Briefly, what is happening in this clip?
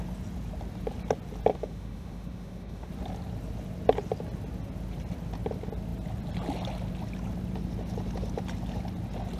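Water dripping and pouring off a collapsible net crab trap as it is hauled out of the shallows and handled on a pebble shore, with a few sharp knocks and rattles from the trap's frame.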